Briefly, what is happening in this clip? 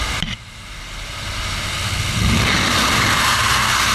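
Steady drone of a light single-engine airplane's engine and propeller, with wind rushing past the open jump door.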